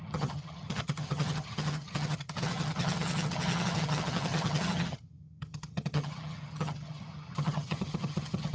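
Automatic gunfire, dense and near-continuous, with overlapping bursts that cut off abruptly about five seconds in. After that come shorter separate bursts and single shots.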